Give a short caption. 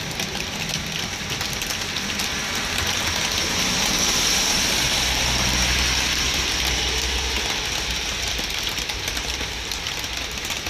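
Light rain falling steadily, with close drops ticking irregularly.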